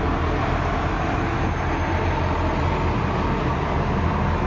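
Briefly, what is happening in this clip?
Heavy diesel engine of a loader-mounted snowblower running under load while it throws snow, a steady loud mechanical noise.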